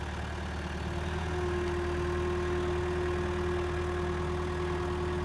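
John Deere 450H crawler dozer's diesel engine running steadily. A steady whine joins in about one and a half seconds in, and the sound grows a little louder.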